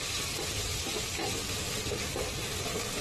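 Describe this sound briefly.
Onions, whole spices and fresh mint and coriander leaves frying in oil in an aluminium pot: a faint steady sizzle with the light scrape and tap of a wooden spatula stirring them.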